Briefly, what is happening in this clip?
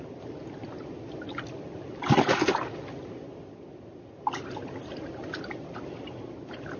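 Steady rush of river water, broken by several sharp splashes as large barbel are handled in the water at the bank.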